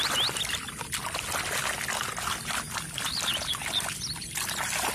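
Water splashing and sloshing as a toy jeep is swished back and forth by hand in shallow water to wash off mud, with many quick irregular splashes over a steady running-water wash.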